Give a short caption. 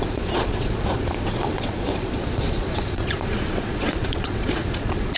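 Close-miked mouth sounds of someone chewing and biting food.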